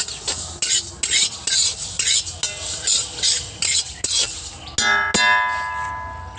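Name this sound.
spatula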